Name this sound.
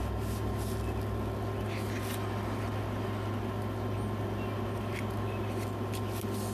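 mechanical hum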